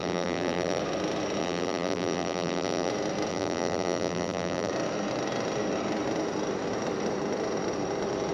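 Electric off-road RC cars running on a dirt track: several motors whining together in a steady mechanical buzz.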